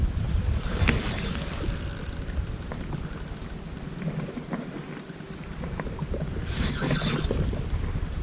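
Wind buffeting the microphone with a low rumble, under fine rapid ticking from a spinning reel as slack line is wound in. There are two short swishes from the eging rod being jerked to work the squid jig, about a second in and again about six and a half seconds in.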